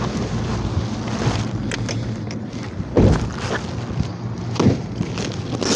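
Handling noises as a person climbs out of a parked car and moves about beside it: scattered knocks and rustles, with the loudest thud about three seconds in, over a steady low hum.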